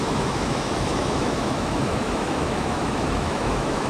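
Steady rushing of creek water spilling over a low concrete weir.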